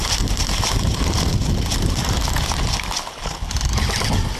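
Running footsteps on dry dirt, with wind rumbling on the helmet camera's microphone.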